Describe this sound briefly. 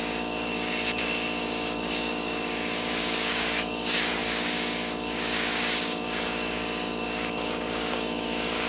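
Airbrush hissing in short, repeated passes as it sprays thinned turquoise color-shift paint onto a wooden lure. Under it.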